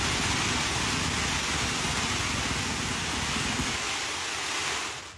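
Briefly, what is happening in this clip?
Fireworks display.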